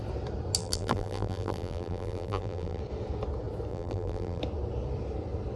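Steady low room hum with a few faint clicks, a cluster about half a second in and a couple more later: an SD card being pushed into a handheld trail-camera card viewer and its buttons being pressed.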